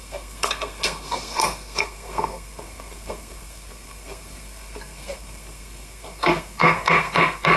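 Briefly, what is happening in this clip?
Steel tools and workpiece handled on a milling machine's angle vise.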